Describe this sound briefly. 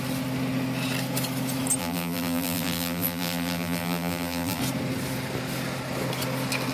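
Oliver 1800 tractor engine idling steadily. Over it come scattered scrapes and clicks as caked soil is cleared by hand off the steel moldboards of the plow, which are not scouring.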